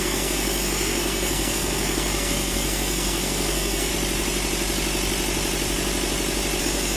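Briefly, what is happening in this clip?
A low steady hum with a few clicks.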